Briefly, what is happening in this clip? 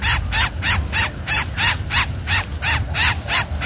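Greater coucal nestling begging.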